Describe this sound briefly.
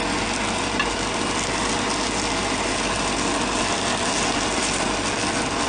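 Motor-driven blower running steadily, forcing air into a blacksmith's forge fire: a constant hum over a steady rush of air through the burning coals.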